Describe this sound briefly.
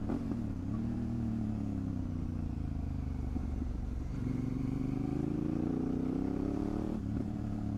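Honda Africa Twin CRF1000L's parallel-twin engine through an aftermarket Remus exhaust, ridden on the road: the pitch climbs under throttle and drops sharply at each gear change several times, with easing off and gliding down in between.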